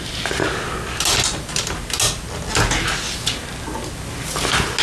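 Scattered clicks and light knocks from hands working the carriage of an Olivetti Lettera 25 manual typewriter, around the paper bail and platen knob, the sharpest about one and two seconds in.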